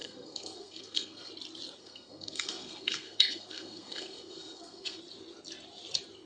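Metal spoons scraping and clicking against steel plates of rice in short, irregular strokes, over a faint steady hum.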